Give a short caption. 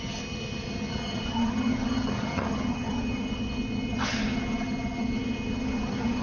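CNC router spindle running with a steady high whine as its bit machines a wooden post on a rotary device.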